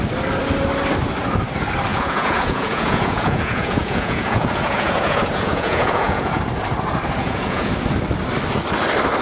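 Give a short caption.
Steady, loud running noise of a steam-hauled passenger train at speed, heard from an open window of one of its cars: the wheels rumble and clatter on the rails throughout.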